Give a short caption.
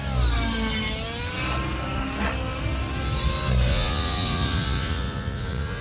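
Radio-controlled helicopter flying 3D aerobatics. Its rotor and motor whine sweeps up and down in pitch as it flips and passes overhead, over a low rumble of wind on the microphone.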